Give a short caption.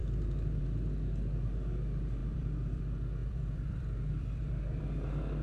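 Motorcycle running at road speed, heard from the rider's seat, with other motorbikes passing on the street.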